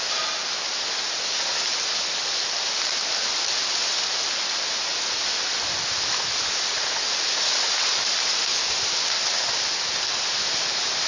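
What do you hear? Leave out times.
Steady outdoor background hiss with a few faint clicks.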